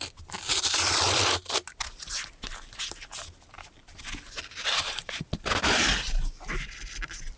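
A cardboard shipping box handled by gloved hands, ripping open: a loud rasping scrape from about a half to one and a half seconds in, then cardboard scrapes, taps and creaks as the lid is lifted open.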